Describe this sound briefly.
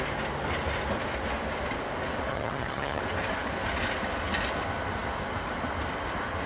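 Bombardier AGC regional train running through a rail yard, its wheels clacking irregularly over rail joints and points under a steady rumble.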